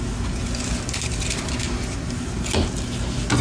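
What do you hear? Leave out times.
Small metal hand tools clinking and clattering as they are handled on a workbench.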